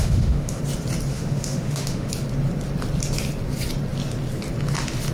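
Plastic zip-top bag crinkling faintly with scattered soft clicks as hands squeeze and knead the soft, creamy cold porcelain dough inside it.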